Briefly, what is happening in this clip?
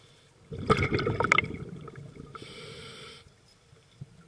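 Scuba diver breathing through a regulator underwater.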